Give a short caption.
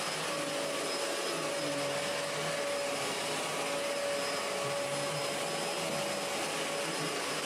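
Miele S7 Cat and Dog upright vacuum cleaner switching on.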